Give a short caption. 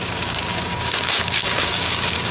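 Close-up mukbang eating sounds.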